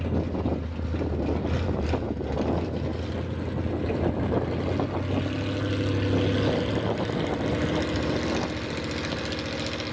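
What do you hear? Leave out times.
Ford mega mud truck's V8 on open headers running loud and uneven.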